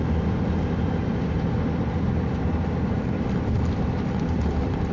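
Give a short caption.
Caterpillar C13 ACERT diesel engine of a 2007 MCI D4500CL coach, heard from on board, running steadily under way with road noise.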